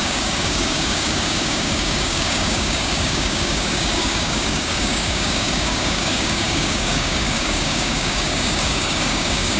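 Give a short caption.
Small waterfall pouring through a narrow rock channel into a pool, a loud, steady rush of falling water.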